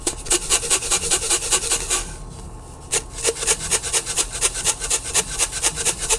Sound effects > Objects / House appliances
TOONShake-Blue Snowball Microphone, CU Salt Shaker Nicholas Judy TDC
Salt shaker shakes.
Blue-brand, shake, Blue-Snowball, foley, salt, shaker